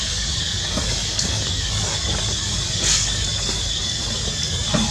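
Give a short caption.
A steady, high-pitched insect chorus.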